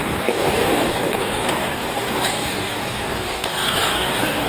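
Ice hockey play: skate blades scraping the ice under a steady hiss, with a handful of sharp clacks of sticks and puck at irregular intervals.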